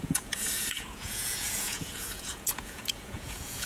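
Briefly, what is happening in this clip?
Close-miked eating sounds: wet chewing and lip smacks with irregular sharp clicks, as pieces of cooked snake are picked from a plate by hand and eaten.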